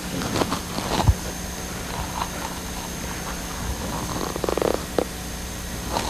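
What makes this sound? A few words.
room tone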